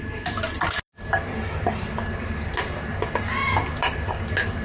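Wire whisk clicking and tapping lightly against a glass bowl while thick curd-and-milk mixture is beaten and then scraped out. The clicks are scattered and uneven, and the sound drops out completely for a moment about a second in.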